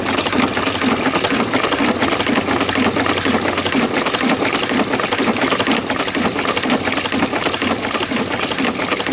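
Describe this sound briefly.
Small Rider hot-air pumping engine running, with a steady rapid mechanical clatter from its crank and pump, and water splashing from the pump outlet.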